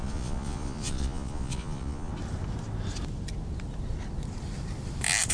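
A plastic zip tie being threaded around a carbon-fibre swingarm guard, then pulled tight with one short zipping rasp near the end. A steady low rumble runs underneath.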